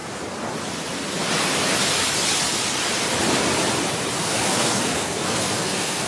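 Ocean waves breaking and washing in, a rushing surf that swells about a second in and eases slightly near the end.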